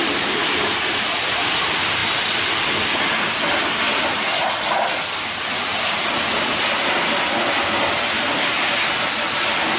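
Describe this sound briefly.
High-pressure washer jet spraying against a truck's engine, wheel and chassis, a steady hiss of water blasting off mud.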